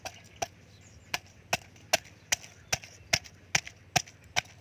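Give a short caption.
Wooden pestle pounding chilies and garlic in a clay mortar.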